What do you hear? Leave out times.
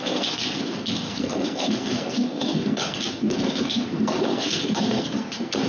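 Ragdoll kittens scampering down wooden stairs: a busy, irregular run of soft thumps and clicks from their paws on the treads.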